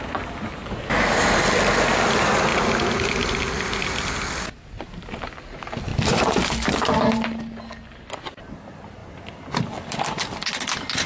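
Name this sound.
crushing objects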